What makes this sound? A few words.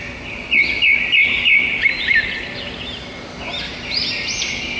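bird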